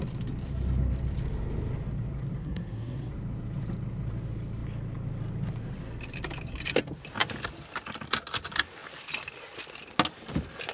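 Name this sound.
car keys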